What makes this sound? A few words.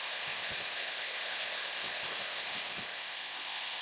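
steam locomotive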